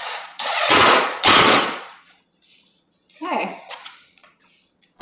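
Cordless drill driving a screw into plywood: the motor whirs, then two loud bursts of rapid clattering as the screw is driven home. A single sharp knock comes near the end.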